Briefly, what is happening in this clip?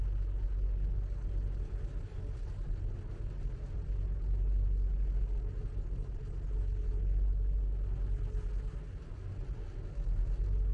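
A river boat's engine running steadily with a low rumble, its loudness swelling and dipping slightly throughout.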